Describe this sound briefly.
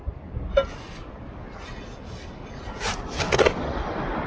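Steel shovel blade digging into damp, clumpy beach sand: a string of irregular sharp scrapes and crunches as the blade bites in and lifts clods, over a steady background hiss.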